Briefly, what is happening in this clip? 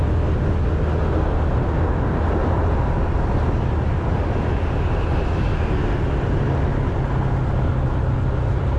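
Motorbike engine running while riding, with steady road and wind noise.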